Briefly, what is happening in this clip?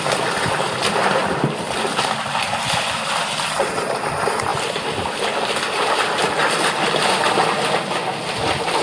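Dry reeds rustling and crackling, with light splashing in shallow marsh water, as a hunting dog pushes through a flooded reed bed.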